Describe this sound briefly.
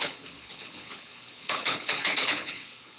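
Carrom Super Stick dome hockey game in play.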